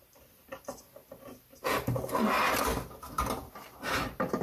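Metal power supply box being slid and turned on a tabletop: a scraping rub about two seconds in, with small clicks and knocks from handling it and its mains cable and plug.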